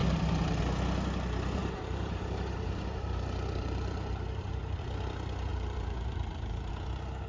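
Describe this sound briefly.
John Deere farm tractor's diesel engine running steadily while pulling a cultivator through tilled soil.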